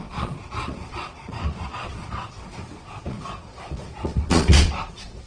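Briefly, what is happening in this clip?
A dog whimpering and whining.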